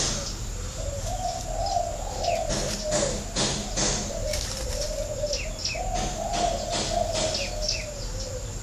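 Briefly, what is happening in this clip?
Spotted doves cooing, one soft rising-and-falling coo phrase after another, with scattered sharp clicks between. This is the breeding-season cooing that breeders use to prompt hens to lay.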